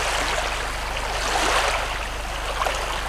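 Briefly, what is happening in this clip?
Small sea waves lapping and washing up onto a stony beach.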